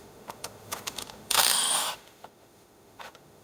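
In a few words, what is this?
power driver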